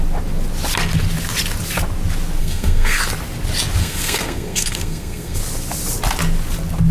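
Papers being shuffled and rustled on a table, with scattered light clicks and taps.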